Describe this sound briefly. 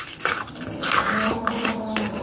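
A metal spoon scraping and clicking against the sides of a small plastic cup while stirring a paste of white glue, starch and paint. The sound is faint, with irregular clicks and short scrapes.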